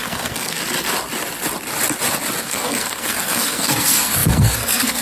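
Cardboard box and foam packing rustling and scraping as a boxed amplifier is worked out of its carton, with a sharp click about two seconds in and a heavy thump about four seconds in, followed by a few lighter knocks.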